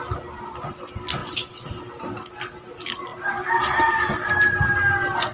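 A rooster crowing once, a single long call of about two seconds starting a little past halfway. Before it, faint clicks from eating noodles with a fork.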